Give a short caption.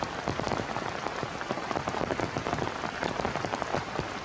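Steady heavy rain: an even hiss with many individual drops ticking through it, unchanging throughout.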